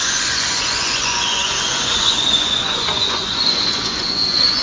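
A pack of RC race cars running laps on a banked track, their motors and drivetrains making a high whine that rises in pitch as they speed up, over a steady hiss of tyres and wind.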